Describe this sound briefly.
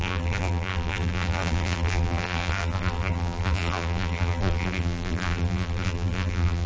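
Close-up biting and chewing of a fried chicken sandwich topped with crunchy Cheetos: many small crunches and wet mouth clicks.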